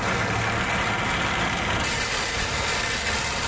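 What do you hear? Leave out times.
Motorboat's engine running loudly and steadily under way.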